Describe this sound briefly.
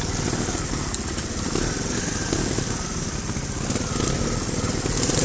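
Trials motorcycle engines running at low speed over rocks, the revs rising and falling in short throttle blips.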